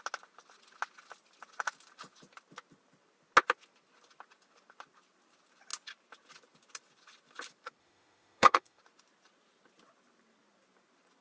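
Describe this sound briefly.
A spoon scraping and tapping in a plastic mixing bowl and a hand working flour and eggs into a stiff dough: a steady run of small clicks and scrapes.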